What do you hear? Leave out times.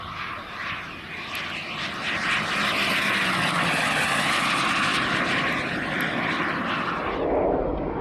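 KingTech 140 turbine of a CARF Ultra Flash RC jet flying past close, its hiss and whine building to a peak with the pitch falling as it passes.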